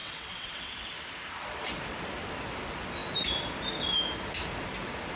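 Spring water trickling steadily, with a few sharp clicks and a short high chirping call about three and a half seconds in.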